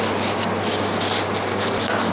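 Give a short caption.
A kitchen knife cutting through a stack of lightly fried pita bread, with a dry scraping crackle and three sharp taps of the blade on the cutting board.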